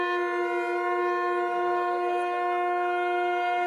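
A wind instrument sounding one long note at a single steady pitch. It swells louder right at the start and holds without a break.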